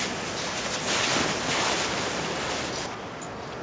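A soft, steady rushing noise with gentle swells and no distinct events, like background ambience. It dips a little near the end.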